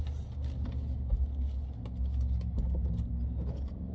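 Small paper cards being handled, with light scattered clicks and rustles, over a steady low rumble.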